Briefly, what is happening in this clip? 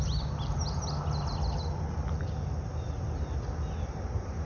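Steady high-pitched chorus of crickets and other insects, over a steady low rumble.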